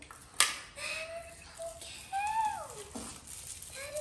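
A small bamboo steamer box and plastic wrap being handled, with a sharp click about half a second in. This is followed by a high, wordless voice that slides up and then down in pitch.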